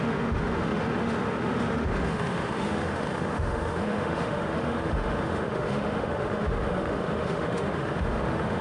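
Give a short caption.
Kubota L2502 tractor's three-cylinder diesel engine running steadily while the front loader and grapple are worked.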